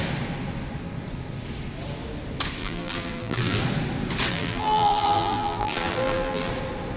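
Sharp claps and thuds of a drill team's rifles being slapped and struck in unison during armed drill movements, with the loudest about three seconds in, each echoing through a large hall. A long, drawn-out shouted drill command comes about four and a half seconds in.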